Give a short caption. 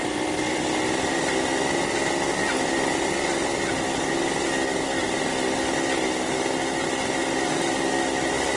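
A small bike engine running continuously.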